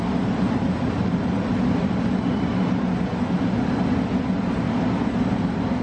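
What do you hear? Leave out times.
Coin-operated tornado simulator booth's blower running at full blast, a loud steady rush of wind.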